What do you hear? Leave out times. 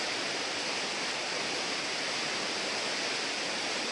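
Steady rushing roar of whitewater churning through a river hole.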